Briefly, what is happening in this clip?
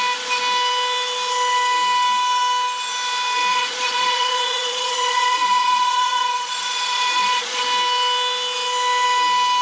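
Electric wood router running with a steady high whine, cutting wood with a rough rasping noise that swells and eases as it is fed around the edge of a guitar body.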